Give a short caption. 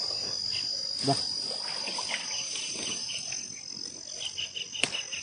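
Insects trilling in a steady, high-pitched buzz.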